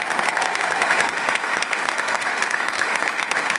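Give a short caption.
A large seated audience applauding.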